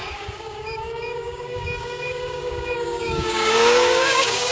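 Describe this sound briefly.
Quadcopter's electric motors and propellers whining in flight, the pitch wavering with throttle.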